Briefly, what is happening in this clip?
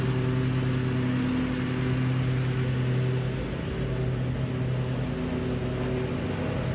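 Lawn mower engine running steadily at working speed, its hum swelling and easing slightly as it works.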